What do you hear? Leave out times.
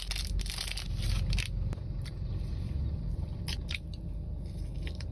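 Close-up eating sounds: snack wrappers crinkling and food crunching in irregular bursts.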